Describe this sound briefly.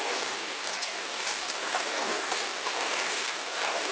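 Shallow stream running steadily, with irregular splashing and sloshing as a person wades through the water and works in it with her hands.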